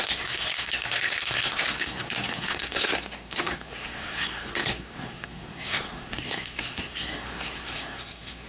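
A foil Pokémon trading card booster pack wrapper being torn open and crinkled, in dense crackling for about four seconds. Then come sparser, fainter rustles and clicks as the cards are pulled out and handled.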